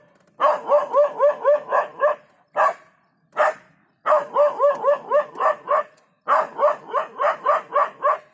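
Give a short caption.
Dog barking at a leopard in alarm.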